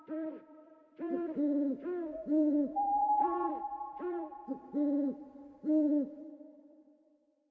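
Owl hooting: a run of short hoots, each rising and falling in pitch, about two a second and sometimes overlapping, over a few steady held tones. The hoots and the tones fade out near the end, leaving silence.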